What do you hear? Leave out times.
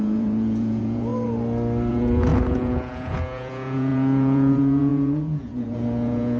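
Honda Brio race car engine running hard.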